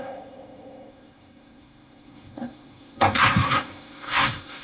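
Cooking noise from a pan on the hob. It is faint at first, then from about three seconds in a hissing, scraping sound comes in a few uneven strokes, as food is stirred in the pan.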